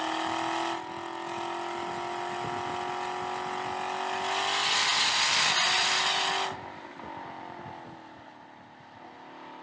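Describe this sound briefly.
Chevrolet Camaro ZL1 1LE's supercharged V8 under hard acceleration on track: two long full-throttle pulls, each rising in pitch and cutting off suddenly as the driver lifts, with quieter part-throttle running through the corner between.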